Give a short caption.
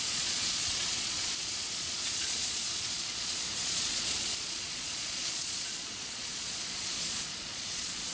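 Steak searing on a hot gas flat-top griddle: a steady, high-pitched frying sizzle.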